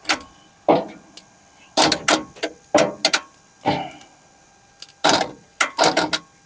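Hands and tools working on a car's engine: about a dozen irregular sharp clicks and metallic knocks, some in quick pairs, with short gaps of silence between them.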